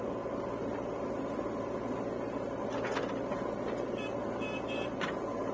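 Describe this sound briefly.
Diesel engines of a JCB 3DX backhoe loader and a farm tractor running steadily as the backhoe loads soil into the tractor's trailer.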